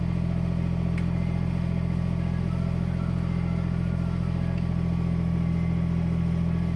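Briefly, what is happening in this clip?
Kubota BX subcompact tractor's three-cylinder diesel engine running steadily at low RPM, powering the backhoe's hydraulics.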